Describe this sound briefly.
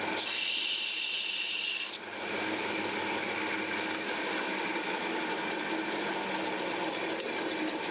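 Small electric belt sander running steadily.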